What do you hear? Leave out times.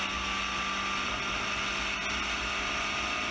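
Spec Racer Ford GEN3 race car's engine running hard under full throttle, its note climbing slowly as the car pulls down a long straight, heard from on board with a steady rush of air and road noise.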